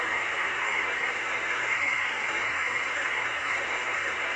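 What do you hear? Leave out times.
Steady, unchanging hiss.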